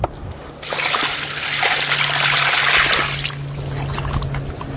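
Water pouring out of a tipped plastic bucket and splashing onto muddy ground as the catch of fish is emptied out. The splashing starts about a second in and lasts about two and a half seconds.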